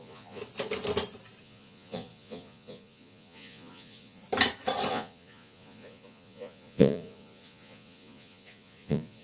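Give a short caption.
Kitchen utensils clattering: a metal ladle and a plastic measuring jug being picked up and set down.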